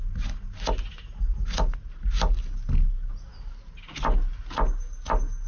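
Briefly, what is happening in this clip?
A large knife slicing a cucumber on a wooden plank.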